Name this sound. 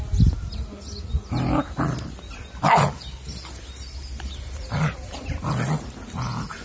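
puppy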